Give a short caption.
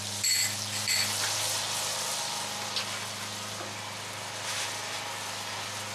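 Pancakes sizzling on a Blackstone flat-top griddle as butter melts on their tops, over a steady low hum. A few sharp clicks of a utensil on the griddle cut through.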